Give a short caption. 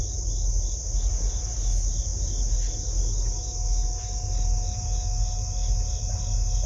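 A steady, high-pitched chorus of insects.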